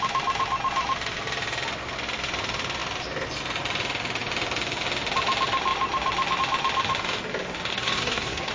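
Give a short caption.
Smartphone ringing for an incoming call with a trilling, bell-like ringtone.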